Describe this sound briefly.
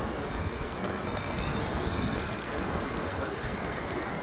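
Wind rumbling on the microphone over surf washing up the beach: a steady, uneven noise with no distinct events.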